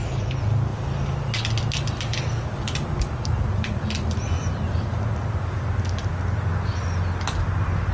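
Wet, sticky ticks and clicks of liquid epoxy being smoothed by a gloved hand and dripping off the gourd, scattered at irregular intervals over a steady low hum from the rotisserie turning the gourd.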